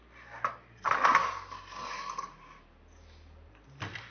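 A 3D printer's metal power-supply box being handled and slid out on a wooden desk: a click, then about a second and a half of scraping with a few knocks.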